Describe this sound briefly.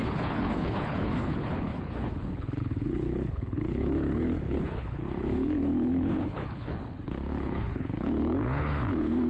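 A vehicle's engine being driven hard through laps.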